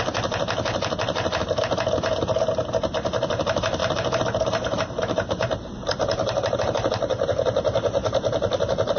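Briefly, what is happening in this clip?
Slide switches on a 1984 RCA AXR054W AM/FM/TV set being flicked rapidly back and forth, a fast run of clicks, working freshly sprayed contact deoxidant into the switch contacts.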